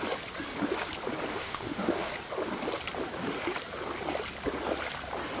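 Shallow river water babbling over rocks and sand: a steady rush of running water full of quick small gurgles and plops.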